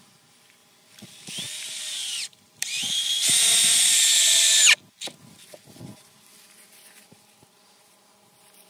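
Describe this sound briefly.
Cordless drill driving screws down through a board into a wooden mailbox-post crosspiece.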